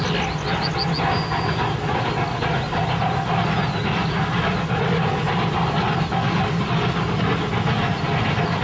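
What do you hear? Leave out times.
Steam locomotive hauling a train of coaches, its exhaust chuffing in a rapid steady run of beats over a low rumble. It grows louder as the train approaches.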